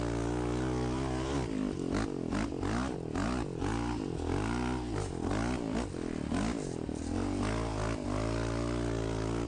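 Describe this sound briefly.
Yamaha Raptor 700R's single-cylinder four-stroke engine revving and easing off again and again as the quad climbs and turns through loose sand, its pitch rising and falling throughout.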